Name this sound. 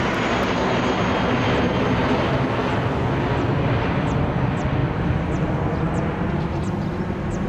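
jet airliner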